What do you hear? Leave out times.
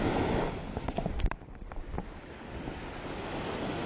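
Small waves breaking and washing up a beach, with wind on the microphone.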